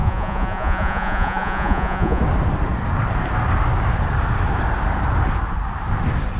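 Wind buffeting the microphone with a steady rumble, over the hiss of traffic passing on the neighbouring highway bridge.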